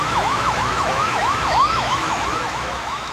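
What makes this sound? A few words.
siren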